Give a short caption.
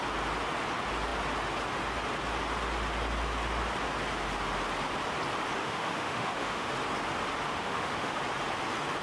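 A loud, steady rushing noise without any pitch, even and unbroken.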